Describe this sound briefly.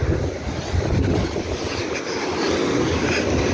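Wind buffeting the microphone in a steady low rumble, with surf washing behind it and a couple of faint knocks.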